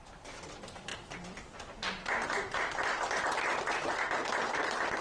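Audience applauding: a few scattered claps at first, swelling into full applause about two seconds in.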